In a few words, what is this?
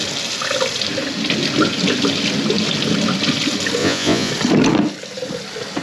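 faucet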